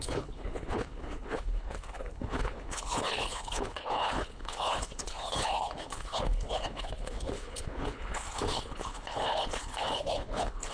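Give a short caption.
Crushed ice being chewed close to a clip-on microphone: dense, rapid crunching and crackling that goes on without a break.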